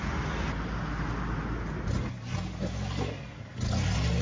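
Toyota Surf 4x4's engine running as the vehicle drives. About four seconds in it swells much louder to a steady, low engine note.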